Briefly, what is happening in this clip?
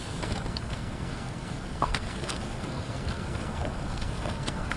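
Wind buffeting the microphone in a steady low rumble, with scattered sharp clicks and rustling from a pack of stray dogs feeding on meat off a plastic sheet.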